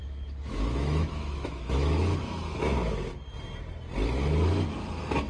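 Kenworth W900's Caterpillar diesel idling, then revved in several quick throttle blips, each rising and dropping back, heard from inside the truck's cab.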